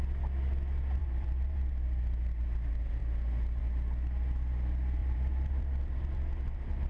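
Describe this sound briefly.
Ford pickup truck's engine running steadily at low speed on a rough dirt track, heard from inside the cab.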